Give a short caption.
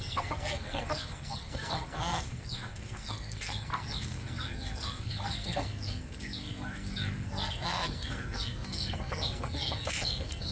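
Farmyard chickens clucking, over a fast, high-pitched chirping that runs without a break, with scattered sharp clicks.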